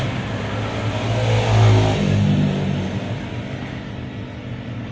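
Low engine hum that swells about two seconds in and then fades, falling slightly in pitch, with a faint click near the start.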